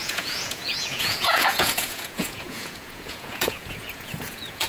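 A chicken flapping its wings inside a bamboo cage, in a loud burst about one and a half seconds in. A few sharp knocks follow, and there are faint high peeps near the start.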